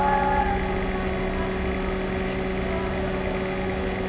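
A steady electrical hum over a low rumble, with a brief faint pitched sound in the first second.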